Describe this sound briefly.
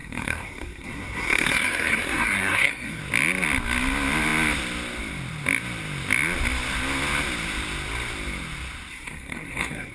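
Dirt bike engine revving up and down as the motorcycle is ridden along a twisty trail, its pitch rising and falling with each burst of throttle. A few sharp knocks come through.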